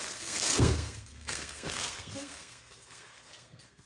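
Clear plastic bag rustling as a rolled canvas is pulled out of it, with one dull thud about a second in as the roll comes down on a wooden table, then a few lighter rustles.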